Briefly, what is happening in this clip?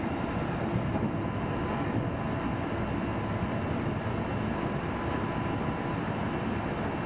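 Running noise of a Meitetsu 3100 series electric train, heard in motor car Mo 3212 while it runs along the line: a steady, loud rumble of wheels on rail with a thin, steady whine that comes and goes.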